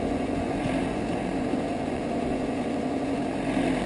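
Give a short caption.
Wood-Mizer LT70 band sawmill's engine running steadily while the saw head is parked and not cutting.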